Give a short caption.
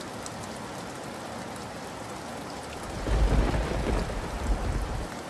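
Steady rain falling throughout.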